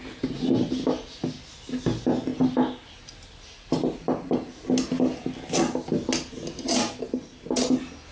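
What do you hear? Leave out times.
Hand assembly of a file holder's parts (steel file, clamping plate, screws, cast-aluminium handle) on a wooden workbench: a run of clinks, clicks and knocks as the metal pieces are handled, fitted and set down, some ringing briefly. The sound comes in clusters.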